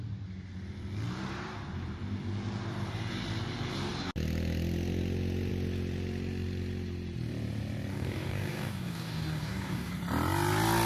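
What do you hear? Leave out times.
Small off-road engines, a four-wheeler and a dirt bike, running and revving. The sound breaks off and changes abruptly several times.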